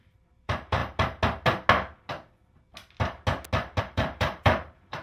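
Hammer tapping on the protruding points of long drywall screws driven through plywood, knocking them off. Two quick runs of light strikes, about five a second, with a short pause between them.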